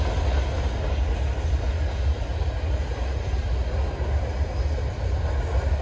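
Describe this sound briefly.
Freight train rolling past: a steady, loud rumble of railcars on the rails.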